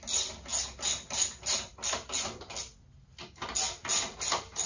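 Hand ratchet wrench clicking in quick repeated strokes, about eight at roughly three a second, a short pause, then four more. It is tightening the rear-axle chain adjuster bolts on a kids' electric ATV once the chain tension has been set.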